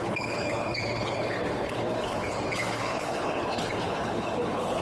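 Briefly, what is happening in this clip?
Badminton rally: several sharp cracks of rackets hitting the shuttlecock, mixed with short high squeaks of shoes on the court mats, over the steady background noise of a busy hall.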